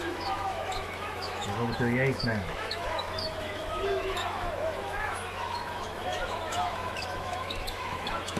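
Basketball being dribbled on a hardwood arena court during live play, with sneakers squeaking and steady crowd noise. Short shouted voices come at the start, about two seconds in, and near the end.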